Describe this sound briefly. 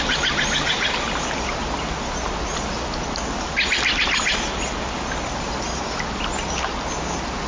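Birds calling over a lake shore, with a steady background of gently lapping water.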